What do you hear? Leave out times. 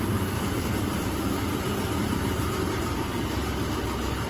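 Bulgur mill machinery running steadily: a low electric-motor hum under the hiss of cracked wheat pouring over a perforated metal sieve screen.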